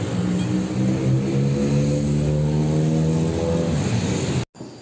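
A motor vehicle engine running loudly, its pitch slowly rising as if accelerating. It cuts off abruptly near the end, leaving quieter street noise.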